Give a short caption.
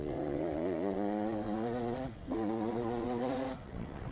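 Motocross bike engine revving hard as it is ridden on a dirt track.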